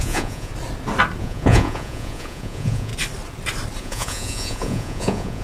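Foundry molding sand being scooped and dropped into a wooden flask: faint scraping and rustling, with a short knock about one and a half seconds in.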